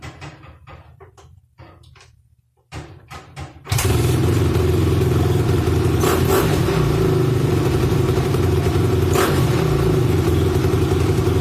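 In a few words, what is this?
motorcycle engine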